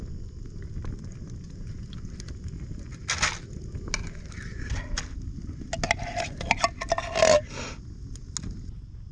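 Refried beans being scraped out of a tin can onto tortilla chips in a cast-iron Dutch oven: scattered scrapes and clinks of metal, busiest about five and a half to seven and a half seconds in.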